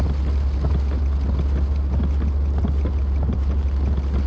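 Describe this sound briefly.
Gusty thunderstorm wind buffeting the microphone in uneven surges.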